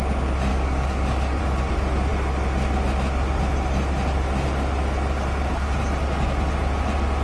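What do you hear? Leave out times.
Steady low rumble of engine and tyre noise inside a car's cabin cruising along a highway.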